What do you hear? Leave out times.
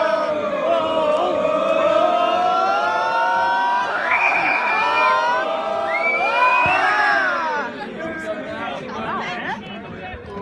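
Football crowd singing and chanting together, many voices holding and sliding long notes.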